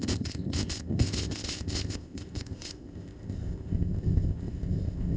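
Wind buffeting the microphone of a camera on a moving bicycle, over a low rumble of the tyres on pavement. The buffeting eases briefly around the middle and then picks up again.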